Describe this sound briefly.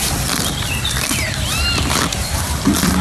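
An ox grazing close by, tearing and cropping grass in a string of short, irregular clicking pulls, with birds chirping in the background.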